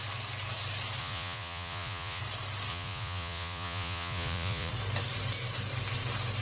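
Potato wedges frying in mustard oil in a steel kadai, a steady sizzle, over a steady low mechanical hum. A couple of light clicks near the end as a slotted steel spoon goes into the pan.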